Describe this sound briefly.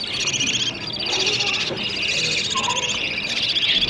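Budgerigars chirping and chattering in a dense, continuous twitter.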